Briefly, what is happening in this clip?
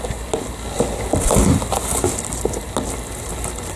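Kittens play-fighting in a woven rope basket: faint scuffling and rustling of paws and claws on the rope, with scattered light ticks.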